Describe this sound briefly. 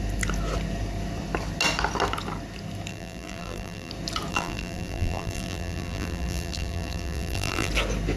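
A spoon clinking and scraping in a ceramic soup bowl as soup and corn are scooped out, with a few sharp clinks.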